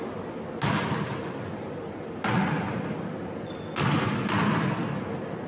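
Basketball striking the hardwood gym floor and hands during a shooting drill: four separate hard thuds, spaced irregularly a second or so apart, two of them close together near the middle. Each one rings on in a long echo in the large gym.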